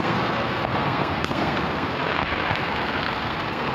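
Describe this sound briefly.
Fireworks bursting overhead.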